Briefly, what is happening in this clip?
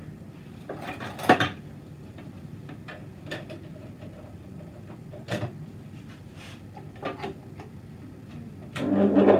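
Scattered knocks and clicks of tools and parts being handled on a workbench.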